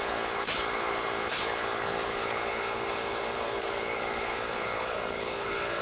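A steady machine hum, like a running motor or engine, whose tone shifts slightly about five and a half seconds in. Two sharp, loud impacts land a little under a second apart, about half a second in.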